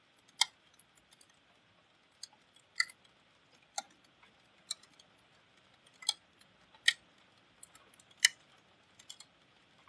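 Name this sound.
raindrops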